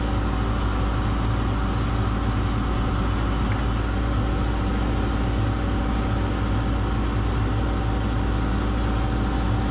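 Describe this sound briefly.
Diesel engine of the 120 excavator running at a steady speed, a constant hum with no pauses.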